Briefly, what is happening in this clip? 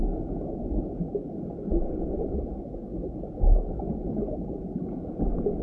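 Muffled underwater ambience.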